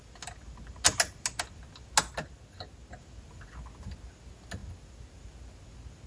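A few faint, scattered clicks and taps of hands adjusting and tightening a dash camera on its metal mount bracket.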